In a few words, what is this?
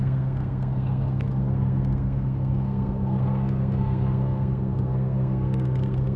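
outboard motor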